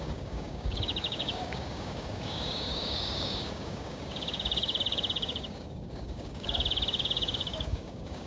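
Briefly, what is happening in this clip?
Small creature chirping.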